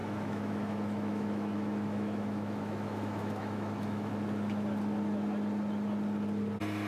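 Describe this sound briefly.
Propeller aircraft engines droning steadily, heard from inside the cabin: a constant low hum with several steady pitches, one of them fading in and out.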